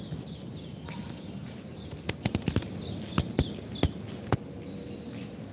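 A quick run of about nine sharp clicks a little before halfway in: five close together, then four more spaced out. Faint high chirping continues underneath.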